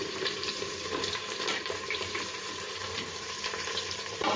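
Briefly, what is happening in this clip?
Hot oil in an aluminium pressure cooker sizzling and crackling steadily as sliced onions are dropped into it, on top of whole spices, garlic, chilli and ginger.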